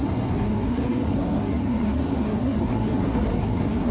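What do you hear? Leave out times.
Queensland Rail New Generation Rollingstock electric train running, heard from inside the carriage: a steady electrical hum from the traction equipment over a low rumble of the wheels on the track.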